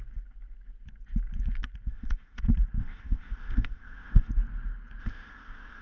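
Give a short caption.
Snowboard descending a steep snow slope, heard through the rider's action camera: a steady rush of wind and snow on the microphone, with the board scraping over the snow and many sharp clicks and heavy thumps as it chatters over bumps.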